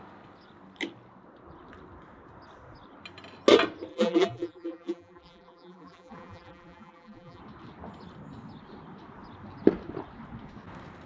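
Metal cookware clinking and knocking: a few scattered knocks, with the loudest a quick cluster of clatters about three to four seconds in as the lid goes onto the aluminium pot. Between them there is only a faint steady background.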